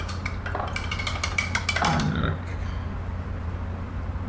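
A quick run of about a dozen light clicks and clinks, as of small hard objects tapping together, over roughly the first two and a half seconds, over a steady low hum.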